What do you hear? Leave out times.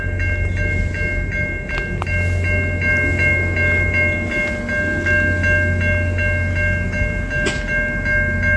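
Stainless-steel passenger cars of a train rolling past, giving a steady low rumble of wheels on rail. A level-crossing warning bell rings steadily over it.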